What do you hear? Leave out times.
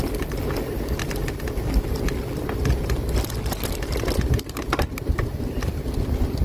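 Bicycle riding noise: a steady low rumble of tyres and moving air, with scattered clicks and rattles from the bike.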